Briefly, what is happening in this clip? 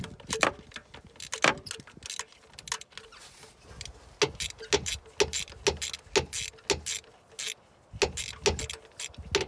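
Socket ratchet wrench clicking in short irregular runs as it loosens a spark plug from the cylinder head.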